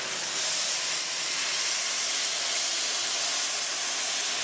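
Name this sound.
knife chopping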